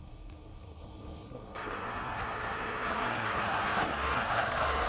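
Road vehicle noise: a low rumble, then a rush of tyre and engine noise that swells steadily louder over the last few seconds, as of a vehicle passing close by on the road.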